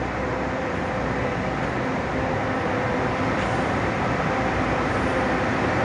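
Intercity coach's diesel engine running steadily, a constant rumble with a faint hum.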